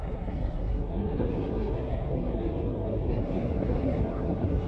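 Steady wind buffeting on the camera microphone from the airflow of a paraglider in flight, a loud low rushing noise.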